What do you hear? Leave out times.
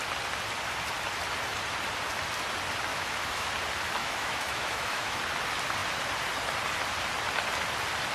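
Steady rain falling on a pond's surface, an even hiss of many small drops with no let-up.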